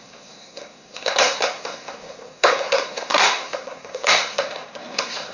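Plastic screen bezel of a Dell Latitude E6540 laptop being pressed onto the display lid, its clips snapping into place in several sharp clicks about a second apart, with light plastic handling between them.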